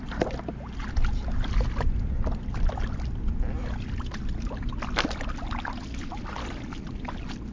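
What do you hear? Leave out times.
Shallow muddy water splashing and sloshing in irregular bursts as someone wades through it, stirring the mud and grabbing fish by hand. A steady low rumble lies under it throughout.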